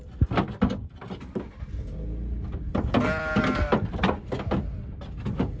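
A sheep bleats once in the middle, a single wavering call, among repeated knocks and clatters of the wooden pallet crate as the ram shifts inside it on the truck bed.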